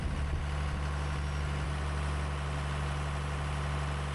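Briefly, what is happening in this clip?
John Deere loader tractor's diesel engine running steadily at a constant speed.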